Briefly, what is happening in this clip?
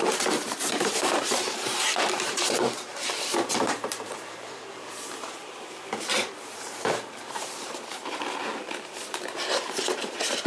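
Cardboard boxes and paper packaging being handled and opened by hand: rustling and crinkling, with scattered light knocks and clicks as lids and boxes are moved.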